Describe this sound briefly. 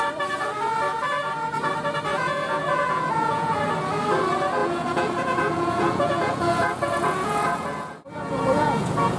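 Telolet horns on Indonesian coach buses playing multi-note tunes, the pitch stepping from note to note.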